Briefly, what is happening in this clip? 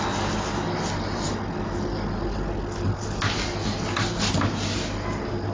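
Fingers pressing and rubbing sugar paste into a silicone mould on a tabletop.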